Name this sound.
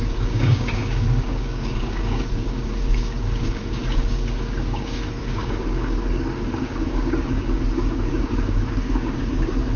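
water tap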